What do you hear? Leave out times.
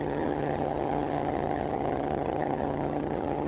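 Go-kart's small petrol engine running under load, heard onboard. Its pitch drops and climbs again several times as the kart slows for corners and accelerates out.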